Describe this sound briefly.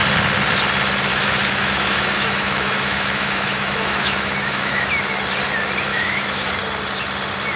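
A vehicle engine running with a steady low hum.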